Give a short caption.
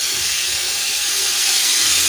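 Minced meat (keema) sizzling as it fries and browns in a pot.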